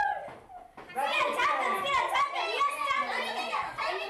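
A group of schoolchildren talking and calling out over one another in a classroom; the voices drop off briefly about half a second in, then start up again loudly about a second in.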